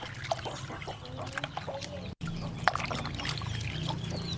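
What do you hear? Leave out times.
Water splashing and dribbling as a whole plucked chicken is rubbed and rinsed by hand in a plastic basin, with many short sharp taps and knocks. Domestic fowl call now and then in the background.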